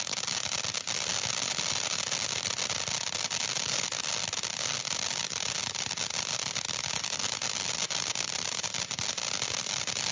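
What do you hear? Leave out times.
Black Cat 'Big Cat' ground fountain firework burning: a steady hiss of spraying sparks, dense with fast crackling.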